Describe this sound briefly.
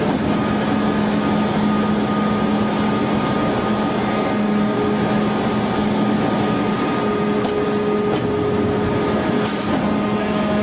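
Steady hum and hiss of heavy forging-plant machinery, with a constant low drone and a few light clicks along the way.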